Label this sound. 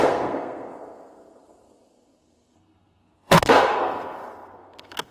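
rifle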